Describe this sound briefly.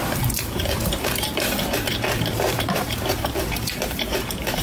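Spatula scraping and tapping on a plate in many short clicks and scrapes, mixed with close-miked wet mouth sounds as sauce is licked off the spatula.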